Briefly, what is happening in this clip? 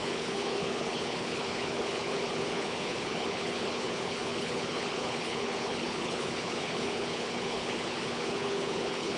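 Steady whir of a ceiling-mounted refrigeration evaporator's fans, with a low hum at two steady pitches.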